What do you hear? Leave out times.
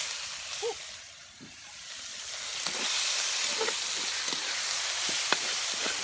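Corned beef sizzling as it fries in a pan, stirred with a spatula that clicks and scrapes against the pan many times.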